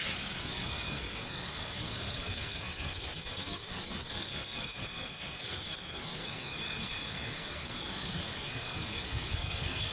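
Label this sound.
insects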